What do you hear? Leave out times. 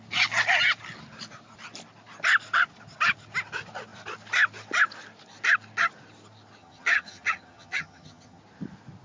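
Dogs barking: a string of short, sharp barks, some in quick pairs.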